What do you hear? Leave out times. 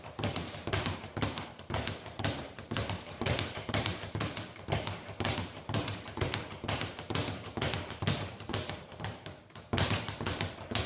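Speed bag being punched in a fast, steady rhythm, the bag rattling back and forth against its rebound platform.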